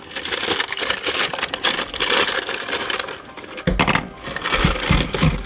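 Printed accessory wrapping crinkling and rustling close up as hands pull it open, with a few dull bumps of handling about three and a half seconds in.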